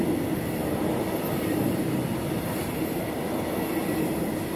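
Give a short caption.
Intermodal freight train's wagons, loaded with semi-trailers and containers, rolling past.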